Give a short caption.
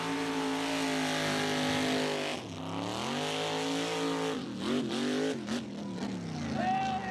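Mega mud trucks' engines revving hard on race passes through the mud pits, their pitch sweeping up and down again and again.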